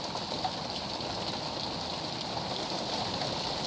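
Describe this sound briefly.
Hailstorm: a steady, dense patter of small hailstones striking brick patio pavers and the lawn, made up of countless fine ticks.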